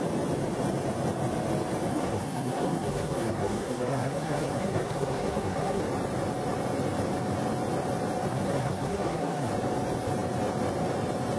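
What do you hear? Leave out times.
Conveyor-bed laser cutting machine running while cutting leather: a steady, loud machine noise with one constant hum that does not change.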